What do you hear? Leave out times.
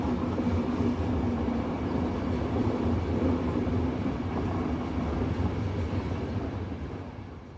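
ÖBB Taurus electric locomotive and its train of passenger coaches passing by, the wheels running along the rails with a steady low hum.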